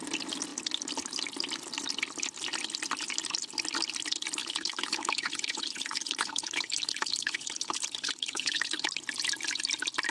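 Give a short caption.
Water turned on through a hand shower head lying submerged in a bucket, jetting and splashing up through the shallow water in a steady rush.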